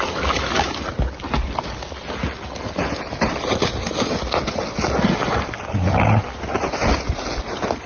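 Detection dogs digging and scrabbling with their paws in dry, stony soil: faint, irregular scuffs and scrapes, with one sharp click a little past the middle.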